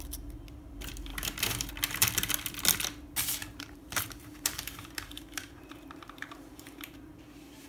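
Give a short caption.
Plastic biscuit wrapper and plastic tray crinkling and clicking as they are handled.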